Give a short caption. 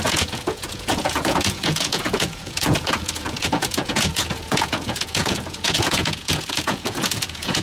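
Golf ball to baseball sized hailstones pelting a car's roof and windshield, heard from inside the cabin.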